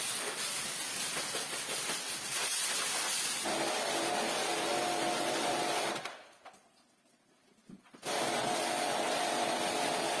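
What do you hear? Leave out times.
Pressure washer running, its motor and pump giving a steady hum under the hiss of the water jet spraying a soaked rug on tile.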